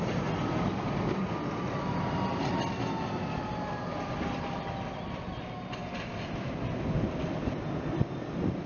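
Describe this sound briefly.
Eurotram light-rail trams running past on street-level track: a steady rumble of wheels on rail.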